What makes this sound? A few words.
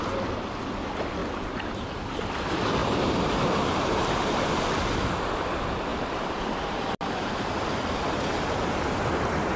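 ocean waves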